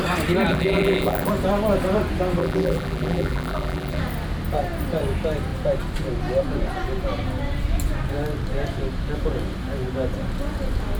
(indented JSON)
{
  "title": "敦親公園, Da'an Dist. - Hot weather",
  "date": "2015-06-28 17:40:00",
  "description": "Group of elderly people in the park, Hot weather",
  "latitude": "25.02",
  "longitude": "121.54",
  "altitude": "16",
  "timezone": "Asia/Taipei"
}